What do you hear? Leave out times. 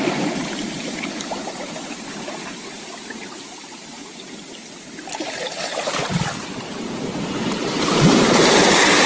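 Small ocean waves breaking and washing up a sandy beach.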